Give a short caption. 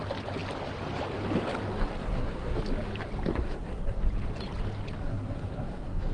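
Water washing and lapping among the jetty rocks, with small scattered clicks from handling the bait and tackle.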